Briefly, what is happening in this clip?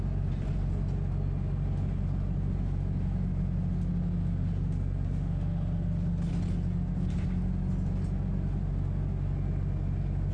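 A New Bus for London diesel-electric hybrid double-decker running, heard from inside the passenger cabin: a steady low drone, with a hum just above it that wavers slowly.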